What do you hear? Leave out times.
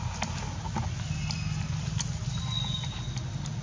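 Outdoor ambience: a steady low rumble with scattered small clicks and a thin, steady high-pitched whine.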